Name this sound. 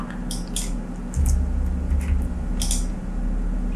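mouse click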